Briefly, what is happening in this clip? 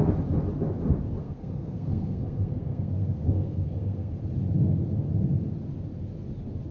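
Thunder rolling.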